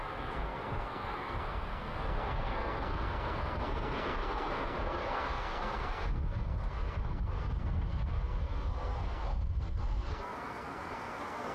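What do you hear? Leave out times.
Jet engines of a Ryanair Boeing 737 on final approach, a steady rushing noise that grows somewhat louder as the airliner comes nearer.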